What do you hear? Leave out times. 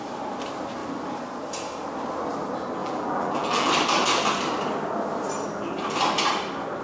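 Steel scaffolding creaking, rattling and knocking as a person climbs up its frame and stands on the platform, with several sharper clanks spread through.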